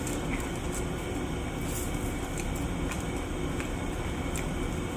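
A steady low rumbling hum of background noise, with a few faint light clicks as food is handled by hand.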